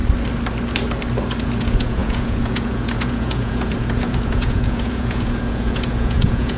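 Model train (Bachmann Spectrum Acela with HHP-8 locomotive) running along the track: irregular light clicks of the wheels over the rail, with a steady low hum beneath and one louder knock near the end.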